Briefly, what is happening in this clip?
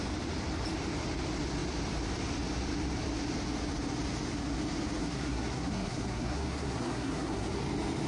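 Marcopolo G8 three-axle double-decker coach's diesel engine running as it pulls away and drives past close by, growing slowly louder.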